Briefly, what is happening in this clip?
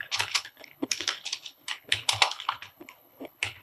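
Typing on a computer keyboard: short runs of quick keystrokes with brief pauses between.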